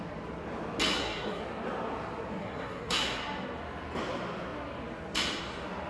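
Barbell loaded with bumper plates touching down on a rubber gym floor at the bottom of each deadlift rep: three short thuds about two seconds apart.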